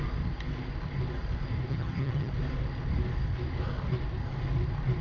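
Steady rushing noise of a mountain stream running beside the road, with a low rumble underneath.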